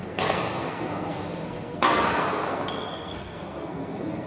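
Two sharp racket hits on a badminton shuttlecock about a second and a half apart, the second the louder, each echoing and fading slowly in the large hall.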